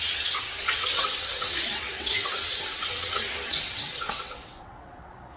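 Tap water running into a sink while soap is rinsed off a face, with a few splashes from the hands; the water stops about four seconds in.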